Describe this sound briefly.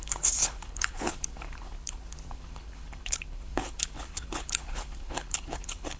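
Close-miked eating: biting and chewing boiled pork belly.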